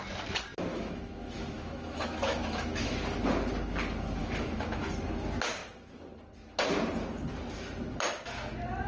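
A small hammer tapping on thin stainless steel sheet, a series of irregular sharp metallic knocks that break off for about a second in the middle.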